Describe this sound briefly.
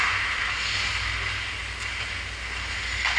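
Ice hockey rink sounds: skates and sticks scraping and clacking on the ice over a steady low hum.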